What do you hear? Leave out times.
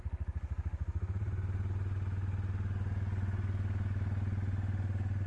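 ATV engine running steadily at low speed.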